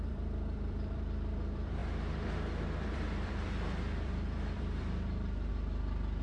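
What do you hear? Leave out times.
A truck engine running steadily.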